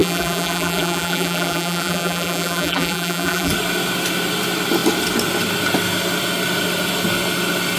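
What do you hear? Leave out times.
Steady whirring hum and hiss of a small electric fan, with a handful of light clicks and taps.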